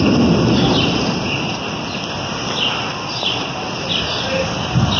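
Thunder rumbling and fading away over the first second or two, with birds chirping repeatedly in short, falling notes. A brief low thump comes near the end.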